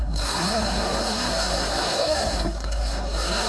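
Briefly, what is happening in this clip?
Demolition derby car's engine running loud through short open exhaust pipes that stick up through the hood, revved up and down over and over.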